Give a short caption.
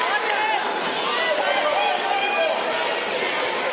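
A basketball being dribbled on a hardwood court, with a steady background of voices in the arena.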